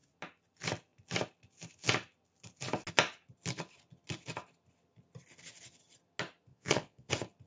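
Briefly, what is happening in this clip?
Chef's knife chopping an onion on a wooden cutting board.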